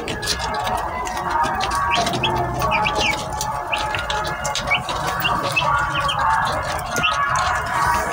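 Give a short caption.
A brood of young broiler chicks peeping nonstop, many short high chirps overlapping.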